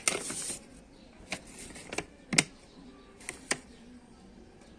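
A paper shipping label being handled: a short rustle at the start, then scattered sharp crinkles and clicks of paper and packaging.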